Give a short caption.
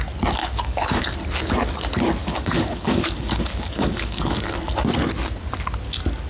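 Close-miked chewing of a mouthful of rice and food, with wet mouth clicks and irregular crunches.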